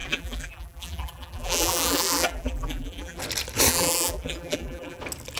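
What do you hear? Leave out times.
Close-miked mouth sounds of a person chewing a rice-ball burger.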